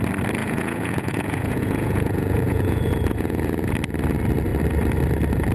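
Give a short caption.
Motorcycle engine running while riding at a steady pace, with wind rushing over a camera mounted on the moving bike.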